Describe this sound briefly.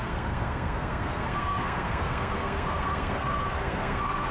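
Steady low outdoor street rumble.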